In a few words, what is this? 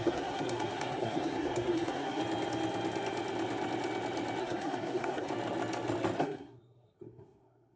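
sewing machine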